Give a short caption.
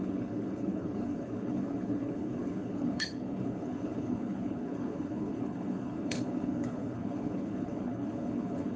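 A steady low rushing roar of running blacksmith-shop equipment, with a handful of sharp, light metal clinks scattered through it.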